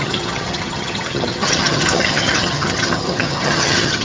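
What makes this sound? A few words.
stirring food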